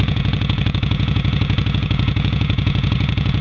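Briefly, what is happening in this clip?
A 2015 Indian Scout's liquid-cooled 1133 cc V-twin running through Indian Stage 1 slip-on mufflers.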